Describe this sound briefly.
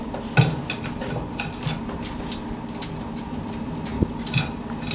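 Young black-headed caiques' claws and beaks tapping and scraping on a steel feeding bowl and wire-mesh floor: a few sharp clicks.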